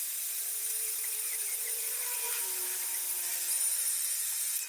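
Heat gun running, a steady rush of blown air with a thin high whine, as hot air is played on a tool's plastic overmolding. It stops near the end.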